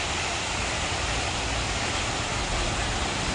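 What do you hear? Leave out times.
Water from the Fontana dell'Acqua Paola pouring out of its spouts into the stone basin, a steady rush.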